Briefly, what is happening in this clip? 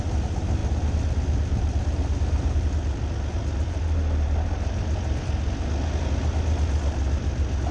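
Engine of a homemade twin-engine car running while it drives, a steady deep drone with small swells in the revs.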